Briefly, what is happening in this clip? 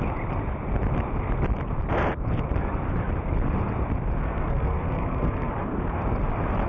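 Heavy wind buffeting the microphone of a camera riding on a moving mountain bike, a loud, steady, low rumble.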